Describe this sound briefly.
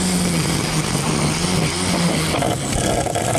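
DeWalt DCST922B 20V cordless string trimmer running on its high speed setting: a steady electric motor whine with a hiss of spinning line.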